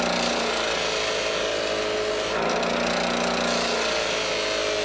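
Bench buffer running steadily while a hot metal block is held against its spinning cloth buffing wheel to polish it, a continuous motor whir with the hiss of the block rubbing on the wheel. The hum changes tone a few times as the block is worked against the wheel.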